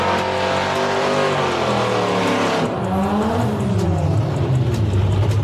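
Performance car engines revving hard, the pitch climbing and dropping in waves, over the hiss of spinning tyres as the cars do a smoky burnout. The tyre hiss stops about two and a half seconds in, and then the revs climb once more.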